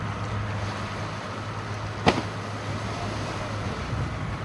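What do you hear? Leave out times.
Boat engine running at a steady low hum under wind and water noise.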